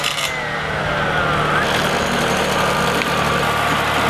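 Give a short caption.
Diesel engine of an orange Kubota compact tractor running under load as its front loader pushes through brush and small trees. The engine note rises and falls.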